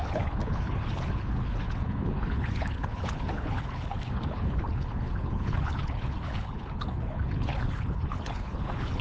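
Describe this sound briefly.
Wind buffeting a deck-mounted microphone on a kayak, with the splash of paddle strokes and choppy water slapping the hull in irregular bursts.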